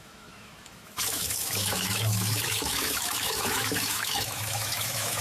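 Kitchen tap running hard into a steel bowl of raw beef pieces, the water splashing as hands wash the meat. The water comes on suddenly about half a second in.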